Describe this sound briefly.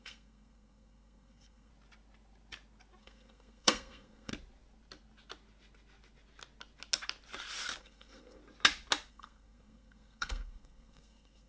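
Plastic CD jewel case being handled: a run of sharp clicks and taps.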